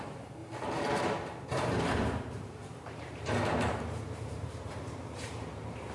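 A large Italian marble slab standing on edge being shifted by hand on a concrete floor, with a few short scrapes and shuffles.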